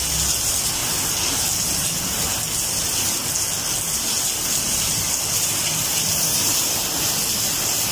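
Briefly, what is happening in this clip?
Steady rain falling, an even hiss.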